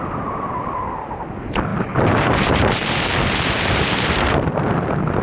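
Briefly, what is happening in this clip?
Wind rushing and buffeting over the microphone of a camera on a bicycle coasting fast downhill on asphalt.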